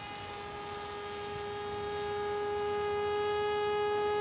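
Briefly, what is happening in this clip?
Electric RC airplane's motor and propeller whining at a steady pitch as the plane flies in low. It grows louder as it nears.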